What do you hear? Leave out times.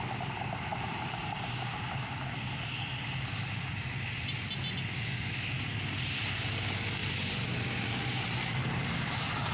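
Twin-engine turboprop airliner's engines and propellers running at high power for takeoff.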